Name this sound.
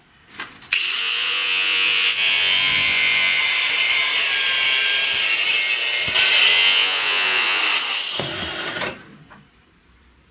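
power tool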